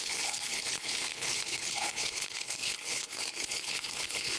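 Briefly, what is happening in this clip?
Stick-welding (SMAW) arc run from an HTP Inverarc 160 Plus inverter welder, the electrode burning steadily with a dense, even crackle as a bead is laid into the joint of a steel splitting wedge.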